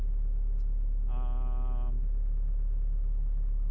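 Bobcat Toolcat 5600's diesel engine idling steadily, heard from inside the cab. A short held tone of under a second comes about a second in.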